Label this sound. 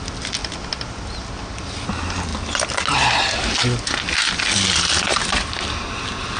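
wrench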